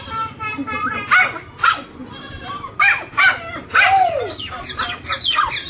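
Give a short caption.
A puppy barking over and over in short, high yaps.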